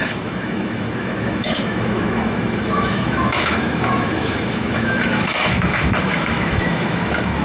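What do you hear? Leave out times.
Metal kitchen tongs clinking and knocking against a metal pot as chunks of root are set into it.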